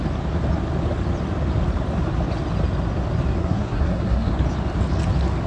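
Steady low rumble of wind buffeting the microphone, with no clear mechanical rhythm or tone.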